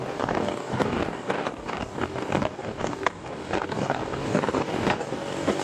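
Trail motorcycle engine running while riding over a dirt road, heard through a chest-mounted camera's microphone with heavy wind rush and frequent short knocks and thumps.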